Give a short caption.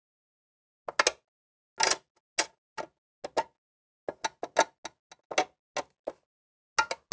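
A Phillips screwdriver driving screws into the sheet-metal motor frame of a Furrion RV air conditioner: scattered sharp metal clicks and taps, with several runs of rapid ticking as the screws are turned in.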